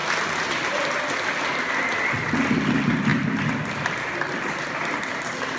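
Audience applauding steadily, with voices mixed in that briefly grow louder about two and a half seconds in.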